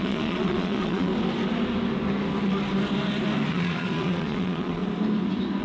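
GT3 race cars' engines running at speed on track: a steady, blended engine sound with a constant low drone and no single car standing out.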